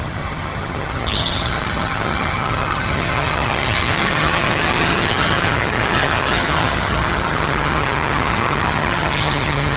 Wufu 4th Rd., Yancheng Dist., Kaohsiung City - Bird and Traffic sound
Night street, Bird sound, Traffic sound
Yancheng District, Kaohsiung City, Taiwan, 25 April, 00:19